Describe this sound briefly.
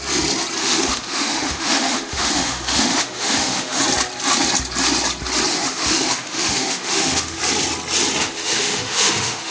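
Curd being churned in a steel pot with a hand-pulled bamboo churning rod spun back and forth: a rhythmic swishing and sloshing as the curd is beaten to bring up the butter.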